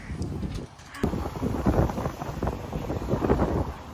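Wind buffeting the microphone in irregular gusts, a loud rumble that starts suddenly about a second in.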